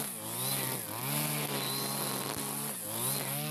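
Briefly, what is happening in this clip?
Backpack petrol brush cutter's small two-stroke engine running at high revs while cutting grass.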